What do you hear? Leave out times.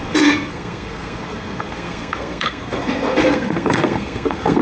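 A plastic spoon stirring thick oatmeal in a bowl, clicking and knocking against the sides in a quick irregular run.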